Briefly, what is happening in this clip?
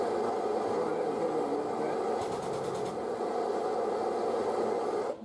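MIG welder welding a small metal tab onto a pickup's creased bedside as a pull point for the frame machine.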